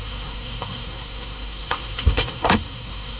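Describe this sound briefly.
Sony PS-LS60P automatic turntable going through its auto-start cycle: faint mechanical clicks as the tonearm lifts and swings across.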